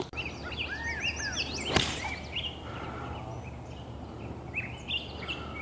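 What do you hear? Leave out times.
Birds chirping and singing throughout.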